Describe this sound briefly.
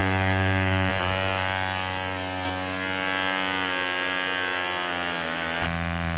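A Davies Charlton 1cc model diesel engine being hand-flicked by its propeller, giving a few short sharp pops.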